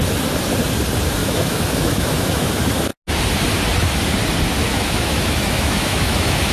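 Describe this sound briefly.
Iguazu Falls.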